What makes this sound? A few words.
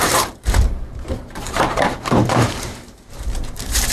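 card pack wrapper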